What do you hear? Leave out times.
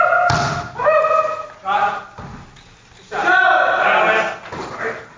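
A basketball bouncing on a hardwood gym floor in repeated short thuds, with players' voices calling out between and over the bounces, in a large echoing hall.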